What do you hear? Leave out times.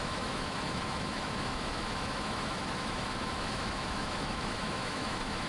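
Heavy harvest machinery running steadily in the field: a combine harvester and a tracked tractor give a continuous engine and machinery drone.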